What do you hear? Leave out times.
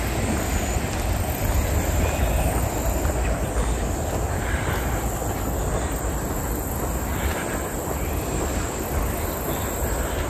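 Wind rustling the leaves of tall silver grass (Miscanthus), a steady dry swishing with low wind rumble on the microphone.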